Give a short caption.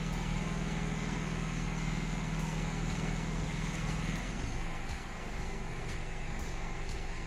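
Microwave oven running with its outer case removed, after its button keypad was repaired: a steady low hum over a continuous whir.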